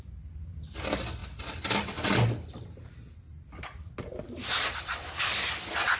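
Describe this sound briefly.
Hand tools working on a submersible pump's metal motor housing as its bottom cover is swapped.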